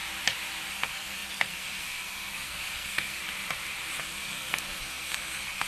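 Light, sharp clicks about twice a second over a steady hiss.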